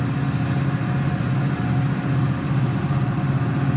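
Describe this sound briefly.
Two diesel-electric freight locomotives running steadily as the train approaches, with a deep, even engine drone that grows slightly louder as they near.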